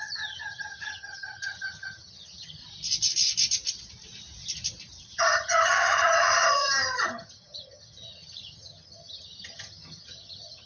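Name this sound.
rooster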